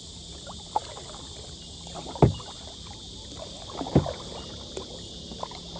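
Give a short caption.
Kayak paddle strokes dipping and splashing at irregular intervals.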